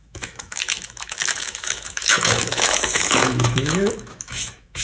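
Trading card booster pack wrapper being torn open and crinkled, a dense crackling that runs for about four seconds.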